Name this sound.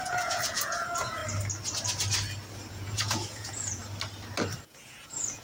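bird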